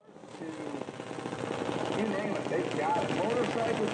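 Junior dragster's single-cylinder engine running at idle, a rapid, even popping that grows louder as the sound fades in.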